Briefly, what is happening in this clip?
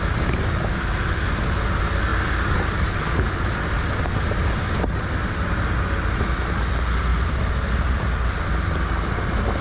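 Safari jeep driving along a rough dirt track, its engine and tyres running under a steady, heavy rumble of wind on the microphone.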